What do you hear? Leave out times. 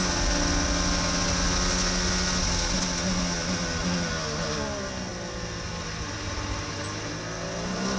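Onboard sound of an IndyCar's Honda 2.2-litre twin-turbo V6 pulling hard at high revs down a straight.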